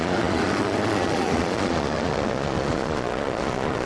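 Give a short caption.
Steady, loud engine rumble with no pauses or breaks.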